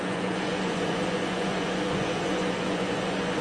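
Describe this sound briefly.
Steady mechanical hum of a running appliance, like an air conditioner or fan, holding a few constant tones with no change throughout.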